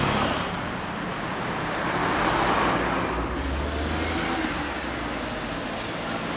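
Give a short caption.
Road traffic: cars driving past one after another, engine and tyre noise swelling and fading several times.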